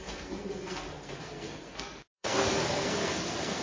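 Footsteps and murmuring voices of a group of children walking down a stairwell, then, after a brief dropout about two seconds in, steady rain with a crowd's voices.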